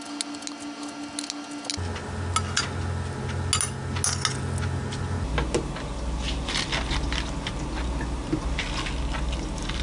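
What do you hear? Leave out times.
Light clicks and taps of food and utensils set down on a ceramic plate while a salad is assembled.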